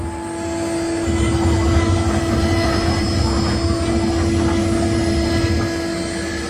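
CNC router spindle running with a steady whine while a tapered bullnose end mill with a 0.5 mm radius tip takes the fine finishing pass through MDF, over an uneven low rumble from the cutting. It grows a little louder about one and a half seconds in.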